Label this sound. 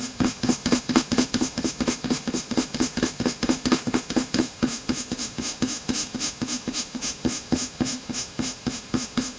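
coloured pencil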